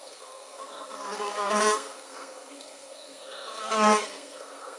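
A flying insect buzzing past twice, about a second in and again about four seconds in, each pass swelling and fading within about a second.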